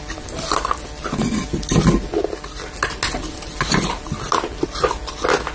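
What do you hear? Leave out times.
Close-up crunching and chewing of a clay pot: sharp cracks come at irregular intervals as pieces are bitten off and ground between the teeth.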